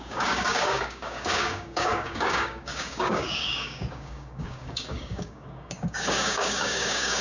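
Cookware clattering and knocking at a kitchen sink, several sharp clanks in the first few seconds. About six seconds in, the tap is turned on and water runs steadily into the sink.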